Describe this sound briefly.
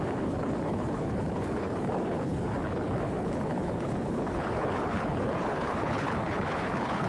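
Steady low rumble of jet aircraft engines running on a flight line, an even noise with no distinct tones or knocks.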